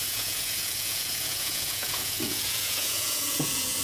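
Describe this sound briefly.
Food sizzling in a hot pan.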